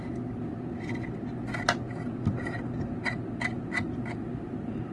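Small metallic clicks and ticks from fingers threading a coaxial connector of a SAW bandpass filter onto a Heltec miner's antenna port. There are about half a dozen scattered clicks, the sharpest about one and a half seconds in, over a faint low hum.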